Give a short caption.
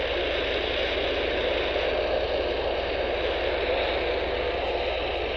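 Steady static hiss from an Intek H-520 Plus handheld CB radio's speaker, receiving on channel 19 AM (27.185 MHz) with no station coming through.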